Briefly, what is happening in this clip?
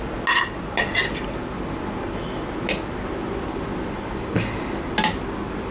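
A metal spoon clinking and scraping against a frying pan and a plate as cooked food is dished out. There are about eight separate sharp clinks, some in quick pairs, with quiet gaps between them.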